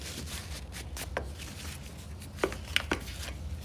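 Small metal parts being handled: a few sharp clicks and clinks, the two loudest close together near the end, as brake caliper pins are wiped clean of old grease, over a steady low hum.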